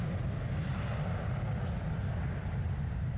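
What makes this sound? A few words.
jet engine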